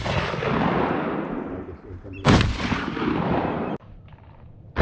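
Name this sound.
shotgun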